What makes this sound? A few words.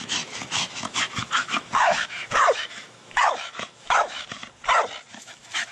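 dog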